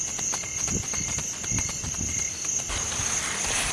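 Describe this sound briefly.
Insects trilling steadily in the night ambience, with soft irregular low thuds.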